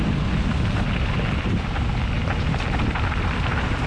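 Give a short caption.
Steady wind rush and low rumble on a helmet-mounted GoPro 8 as a mountain bike rides down a dirt trail, with scattered faint clicks and rattles.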